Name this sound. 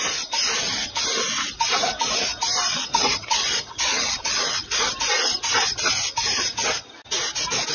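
spray nozzle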